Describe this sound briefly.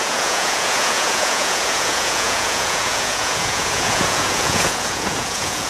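Storm rain and wind beating on a family tent's fabric, heard from inside the tent as a steady, loud rushing hiss.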